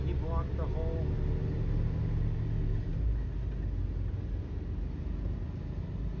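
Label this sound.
truck engine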